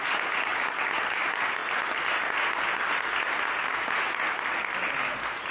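Audience applauding with dense, steady clapping, welcoming a singer as she is introduced. The clapping eases slightly near the end.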